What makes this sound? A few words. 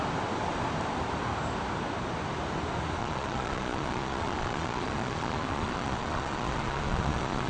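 jet engine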